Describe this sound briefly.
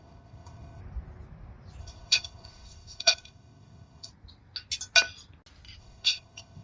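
Cutlery and dishes clinking: about a dozen light, irregular clinks.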